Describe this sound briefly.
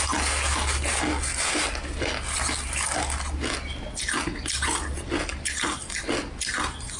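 Close-up crunching and chewing of hard crushed ice: many crisp, irregular crunches as the teeth break the pieces.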